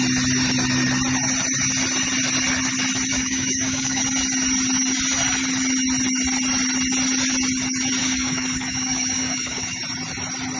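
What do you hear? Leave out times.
KDS Agile 5.5 radio-controlled helicopter spooling up on the ground.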